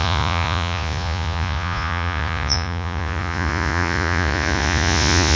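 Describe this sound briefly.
A motor vehicle passing close by.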